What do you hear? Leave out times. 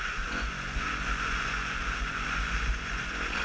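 Off-road motorcycle engine revving up and down as the rider accelerates and shifts on a gravel track, with wind rushing over a helmet-mounted camera.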